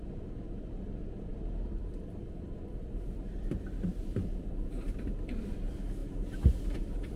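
Ram ProMaster van's engine idling, a steady low rumble with a deep hum under it. A single dull thump comes near the end.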